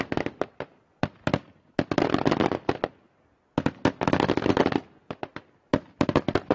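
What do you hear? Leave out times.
Daytime aerial fireworks bursting into salvos of rapid, sharp cracking reports.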